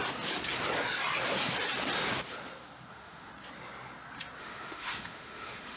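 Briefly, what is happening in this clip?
Handling noise from setting up a camera and long lens on a tripod.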